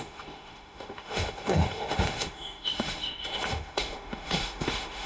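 Light, scattered knocks and scuffs of sawn wooden log rounds being handled and set down on a log pile, with one sharper knock about four and a half seconds in.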